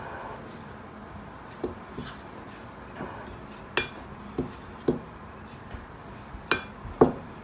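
Metal spoon stirring flour in a glass mixing bowl: about ten irregular clinks of the spoon against the glass, the loudest near the end.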